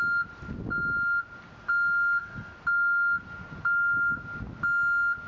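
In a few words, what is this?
backup alarm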